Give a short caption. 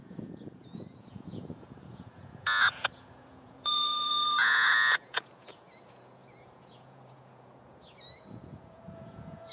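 Small birds chirping repeatedly over a low rumble.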